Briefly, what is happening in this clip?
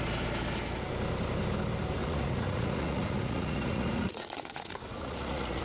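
Forklift engine running steadily, its tone shifting a few times.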